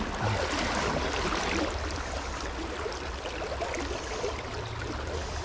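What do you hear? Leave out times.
Shallow river water flowing and trickling steadily over stones.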